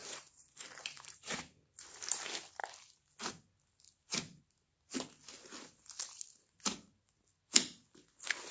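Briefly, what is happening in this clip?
Hands kneading, squeezing and folding a large mass of slime mixed with foam beads.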